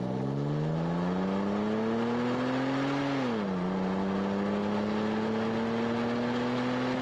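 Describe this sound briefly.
Toyota 1GR-FE 4.0-litre V6 exhaust under hard acceleration, heard at the tailpipe. Revs climb steadily.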